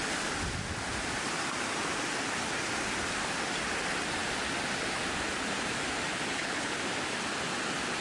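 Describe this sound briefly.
Steady rushing of a small waterfall and the creek below it, water tumbling over rocks. A few faint low thumps sound through it.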